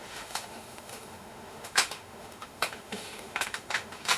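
A few sharp, light clicks and taps at irregular intervals, the loudest about two seconds in, over a faint steady room hum.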